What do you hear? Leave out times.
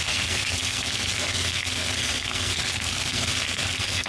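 Chicken karaage deep-frying in a pot of oil: a steady, dense crackling sizzle.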